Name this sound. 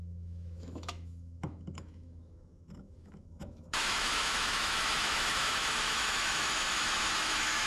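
router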